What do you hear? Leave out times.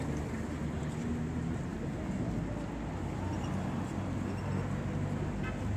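Street traffic noise: vehicle engines running steadily on the road.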